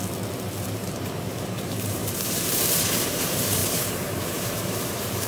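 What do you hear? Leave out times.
Lobster half sizzling on a steel teppanyaki griddle under a steady low hum.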